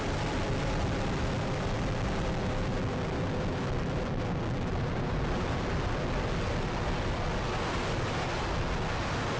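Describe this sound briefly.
Falcon 9 Block 5 rocket's nine first-stage Merlin engines burning in the climb shortly after liftoff.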